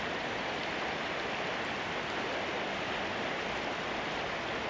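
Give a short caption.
A steady, even rushing noise like running water, unchanging throughout, with no other sounds over it.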